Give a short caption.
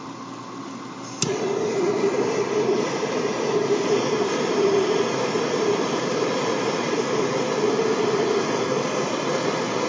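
Drill press motor running steadily.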